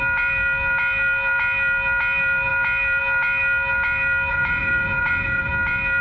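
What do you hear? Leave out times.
Level crossing warning bells ringing with a steady repeating chime over a low rumble as a freight train approaches.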